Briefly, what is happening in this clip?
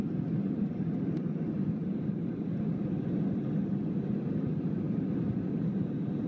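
Airbus A320 cabin noise during the landing rollout.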